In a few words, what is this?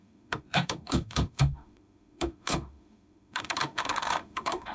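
magnetic balls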